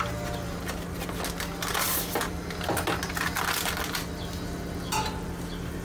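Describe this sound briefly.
Scattered light clicks, taps and rustles of cardboard boxes and a packet being handled on a kitchen counter, over a steady low hum.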